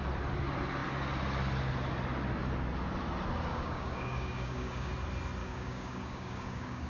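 Road traffic: a motor vehicle's engine hum with tyre noise, swelling a second or two in and then easing off.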